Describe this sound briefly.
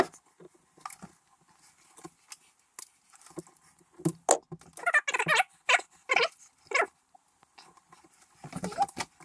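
Clicks and rattles of a hand crimping tool as ferrules are crimped onto the ends of heating-control wires, coming in irregular clusters with short quiet gaps.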